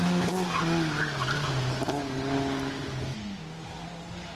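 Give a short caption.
Fiat Cinquecento rally car's small engine revving hard, its pitch climbing and dropping again and again as the driver accelerates, lifts and shifts through corners, with tyres squealing under hard cornering.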